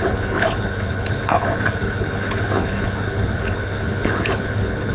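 A cooking spoon stirring meat through thin curry broth in a nonstick pan: soft liquid stirring with scattered light clicks of the spoon against the pan, the sharpest about one and a half seconds in, over a steady faint hiss.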